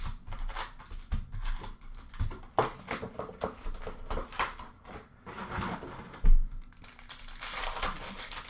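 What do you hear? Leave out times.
Clear plastic shrink wrap crinkling and tearing as a sealed hockey card box is unwrapped and its foil packs are handled, with cardboard rustling. A few sharp knocks come through.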